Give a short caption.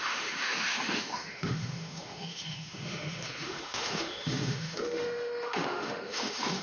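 Brown herbal liquid poured from metal vessels into a large metal pot, splashing and gushing steadily.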